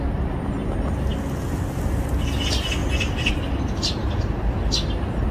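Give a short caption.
Small birds chirping in short, high calls at irregular intervals over a steady low rumble.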